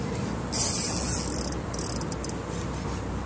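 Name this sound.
fishing reel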